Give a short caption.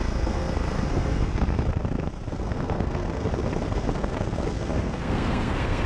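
Helicopter hovering close overhead: loud, steady rotor and engine noise mixed with rotor downwash buffeting the microphone. The sound shifts abruptly a few times.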